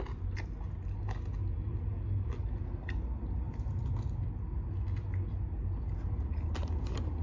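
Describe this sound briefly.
Close-up eating sounds: biting into and chewing sauce-glazed barbecue chicken wings.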